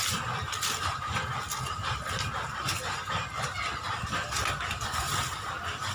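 Dry leaves and twigs burning in a brick stove, crackling with scattered clicks as a stick pokes the fire, and one sharp snap or knock about four seconds in. Under it runs a low steady rumble.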